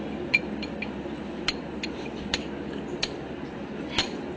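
Light metal-on-metal taps, roughly one a second, as a steel drift is struck against a gear on the shaft of a Mahindra Bolero Maxitruck gearbox to drive the gear off.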